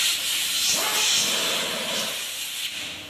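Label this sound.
hiss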